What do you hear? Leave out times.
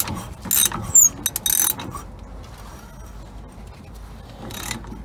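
Half-inch ratchet clicking in short bursts as it is swung back and forth, turning an M14 tap that re-cuts a cross-threaded wheel-bolt hole in a wheel hub.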